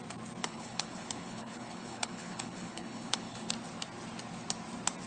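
Hands working a ball of soft maida dough on a wooden board: irregular light taps and clicks, about a dozen, over a faint steady hum.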